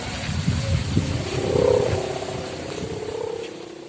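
Kite hummer (sendaren) on a large flying kite, vibrating in the wind with a pulsing buzzy drone that swells about two seconds in and then fades, with wind rumble on the microphone beneath it.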